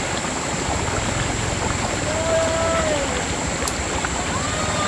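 Steady rush of flowing stream water, with a short voiced call about halfway through.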